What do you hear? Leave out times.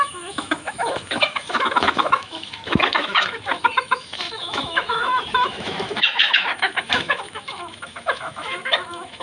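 A flock of domestic chickens clucking and calling as they feed, many short calls overlapping throughout.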